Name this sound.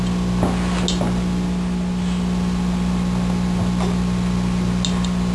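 hum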